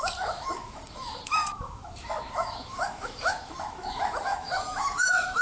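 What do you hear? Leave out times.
A litter of puppies whining and yipping over and over while being hand-fed, many short calls that rise and fall in pitch and overlap one another.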